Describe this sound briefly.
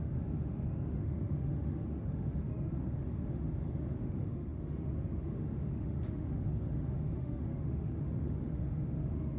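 Steady rumble of a Boeing 737-800's CFM56-7B engines and airflow heard inside the passenger cabin, unchanging.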